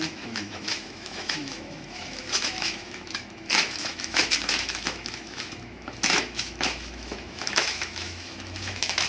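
Plastic parcel wrapping and packing tape being torn and crinkled by hand: irregular crackling with several sharper rips scattered through.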